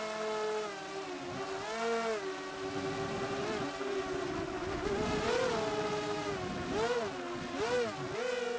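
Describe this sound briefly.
Multirotor drone's electric motors and propellers whining steadily, the pitch wobbling up and down as the throttle changes.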